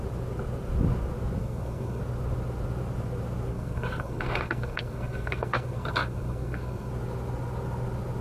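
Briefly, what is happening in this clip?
A steady low rumbling hum throughout.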